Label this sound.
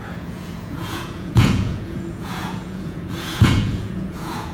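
barbell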